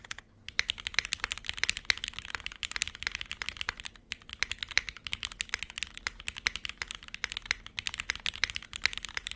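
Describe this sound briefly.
Continuous typing on a Moment (JJW.KB) custom mechanical keyboard with lubed, filmed Cherry MX Black linear switches, a polypropylene plate and GMK keycaps: a dense run of keystroke clacks.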